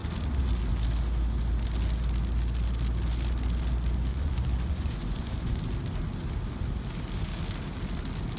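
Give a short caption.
Rain pattering on a car, heard from inside the cabin, over a strong low rumble of wind and road noise.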